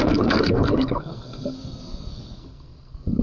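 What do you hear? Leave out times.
A scuba diver breathing through an open-circuit regulator, heard up close.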